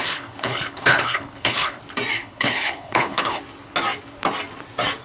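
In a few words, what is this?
spatula scraping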